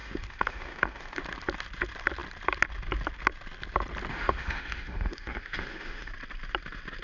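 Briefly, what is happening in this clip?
Car tyre rolling through water and slush on wet lake ice, heard close to the front wheel: a constant splashing hiss under a dense stream of crackles and clicks from ice and spray.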